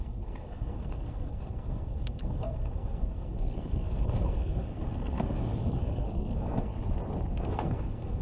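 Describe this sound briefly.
Canyon Spectral full-suspension mountain bike riding fast down a dirt singletrack: steady wind buffeting on the microphone over tyre rumble, with scattered sharp clicks and rattles from the bike. The noise grows gradually louder as speed builds.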